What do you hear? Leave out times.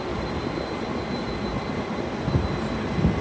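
Steady rumble of engine and road noise inside a moving car's cabin, with a faint whine that rises and falls in pitch.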